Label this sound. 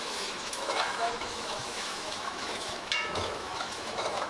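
stirring spoon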